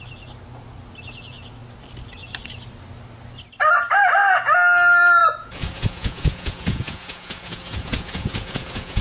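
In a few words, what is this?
rooster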